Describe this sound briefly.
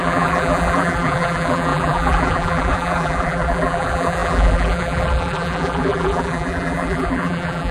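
Street traffic.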